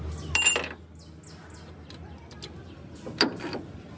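Metal clinking and scraping, like hand tools and parts being handled: a short clank with a ringing note about half a second in, light ticks after it, and another clank near the end, over a low steady hum.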